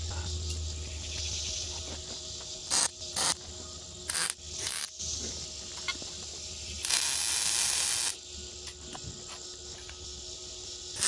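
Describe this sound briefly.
Steel tube pieces knocking and clinking as they are handled and set in place.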